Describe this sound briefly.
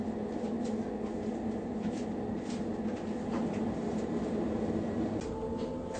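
Finnish Dm7 diesel railcar heard from inside its cab while running: a steady diesel engine note with repeated wheel clicks over rail joints and switches.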